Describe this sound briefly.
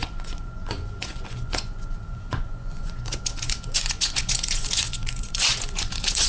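Light clicks of trading cards being handled.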